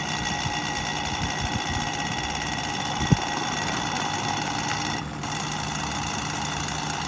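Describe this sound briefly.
Antique Sears, Roebuck Coldwave electric desk fan running: a steady motor hum with a whining high tone, which the owner calls a little noise and puts down to the motor needing fiber washers.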